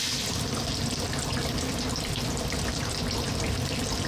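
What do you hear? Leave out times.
Breaded dory fillets frying in hot oil.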